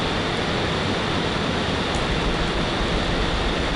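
Steady hiss of the recording's background noise, room tone with no distinct events apart from a couple of very faint ticks.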